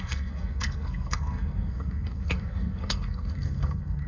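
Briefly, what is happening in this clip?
Close-up chewing and biting of fried chicken wings, with many short wet mouth clicks and smacks.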